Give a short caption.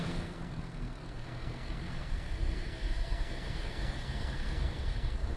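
A car driving, with a steady low rumble of engine and road noise.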